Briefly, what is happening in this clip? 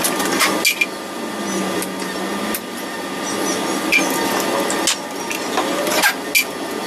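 Irregular small metallic clicks and clinks, a few at a time with gaps between, as hand tools and loose metal parts are worked against a metal shaper's gearbox casing.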